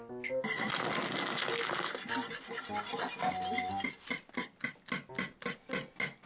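Wire whisk stirring pudding mix into milk in a stainless steel saucepan, its wires scraping the pan. The scraping starts about half a second in, fast and dense at first, then settles into even strokes about three a second from about four seconds in.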